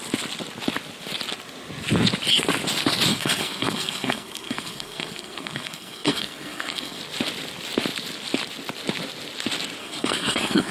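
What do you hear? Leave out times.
Fireworks going off: scattered pops and crackles throughout.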